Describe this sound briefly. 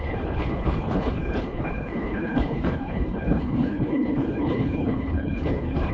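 Narrow-gauge steam train heard from an open carriage while running: a steady rumble with the clicks of wheels over rail joints.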